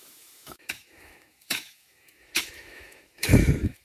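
A hoe chopping into dry, hard ground: about five separate strikes roughly a second apart, the last one near the end the loudest, with a deep thud.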